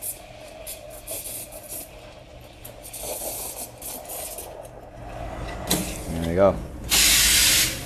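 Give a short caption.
Espresso machine steam wand hissing into a metal milk jug, heating a coffee cocktail to around 52 degrees until it is hot to the touch.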